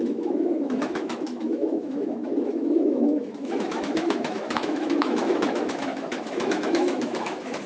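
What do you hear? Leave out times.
A flock of domestic pigeons cooing continuously, many low coos overlapping, with brief clicks now and then.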